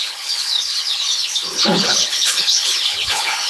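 Many small birds chirping continuously in quick, high, rapid calls, with a brief lower-pitched call about one and a half seconds in, the loudest sound here, and a couple of soft low thumps near the end.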